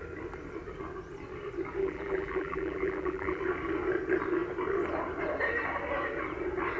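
Feral hogs squealing and grunting in a chorus of overlapping calls, the kind of group squealing used to call in a boar. It grows louder about one and a half seconds in.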